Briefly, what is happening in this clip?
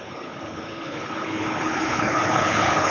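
Goods truck driving past.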